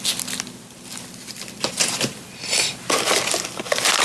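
Plastic snack wrappers crinkling as they are handled: a few faint rustles at first, then louder, denser crinkling about three and a half seconds in as packets are shifted in the box.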